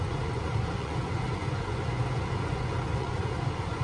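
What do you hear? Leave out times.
A steady low rumbling hum with faint steady tones over it, unchanging throughout.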